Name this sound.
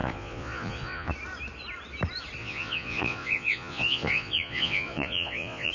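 footsteps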